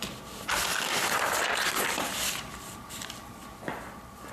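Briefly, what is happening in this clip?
Paper rustling and crinkling as a sheet of silicone release paper is laid down and handled.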